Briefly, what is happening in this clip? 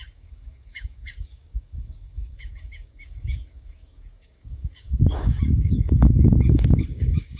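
Common gallinule calling.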